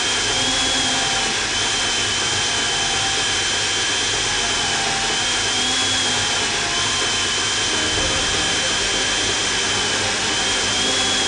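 Countertop blender running steadily on its smoothie setting, pureeing chunks of apple and other fruit into a smoothie; a loud motor whine that wavers slightly in pitch.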